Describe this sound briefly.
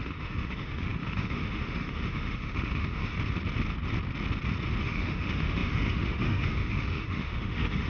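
Steady road and wind noise of a car driving along, picked up by a microphone on the outside of the car: tyre rumble and a constant rush of air.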